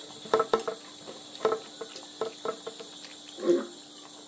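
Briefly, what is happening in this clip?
Close-up eating sounds of a meal of rice and curry eaten by hand: wet chewing and lip-smacking clicks in irregular clusters.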